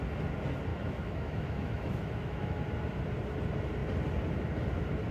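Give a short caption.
Keikyu New 1000 series electric train with Siemens IGBT inverters running steadily at speed, heard from inside the car: a continuous rumble of wheels on rails with a few faint steady tones above it.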